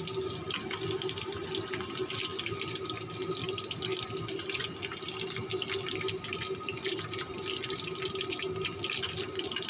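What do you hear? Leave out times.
Food bubbling and sizzling in pans on a gas stove: a steady crackling with scattered pops, over a steady low hum.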